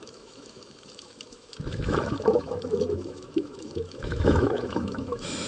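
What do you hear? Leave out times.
Underwater breathing through a scuba regulator: a short high hiss on each inhalation.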